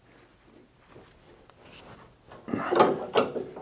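Wrench working the nut on a front strut rod under the car: a short run of metallic clicks and scrapes starting about two and a half seconds in, after a quiet stretch.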